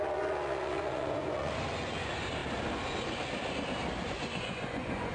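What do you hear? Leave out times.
Amtrak California passenger train led by an F59PHI diesel locomotive passing close by at speed.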